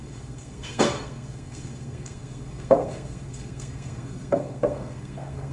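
A drinking glass of milk knocked and clinking as a cat reaches its paw into it: a sharp tap about a second in, another near the middle, and two quick ones close together later, each ringing briefly, over a steady low hum.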